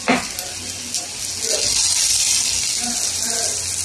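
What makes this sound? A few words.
frying batter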